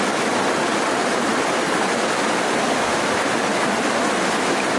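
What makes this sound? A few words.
waterfall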